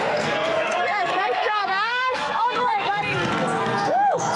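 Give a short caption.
Basketball game sounds in a large gym: the ball bouncing on the hardwood floor, shoes squeaking, and spectators' voices calling out throughout.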